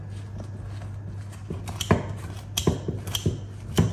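Kitchen scissors cutting through baked focaccia on a plastic cutting board: a string of irregular snips and clicks, sparse at first and closer together and louder in the second half.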